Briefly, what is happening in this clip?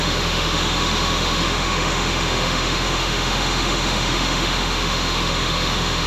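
Off-road 4x4 pickup engine idling steadily while stationary.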